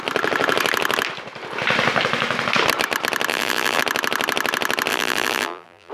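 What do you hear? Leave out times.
Paintball marker firing rapidly in two long bursts of evenly spaced shots.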